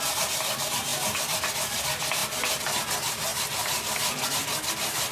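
Jinenjo wild yam being grated skin-on against a grater, a steady rasping in quick, even strokes.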